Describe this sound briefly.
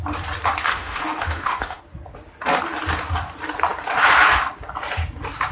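A hand mixing wet fishing groundbait of split boiled corn, crushed snails and roasted corn bran in a plastic basin: gritty rustling and scraping in repeated strokes.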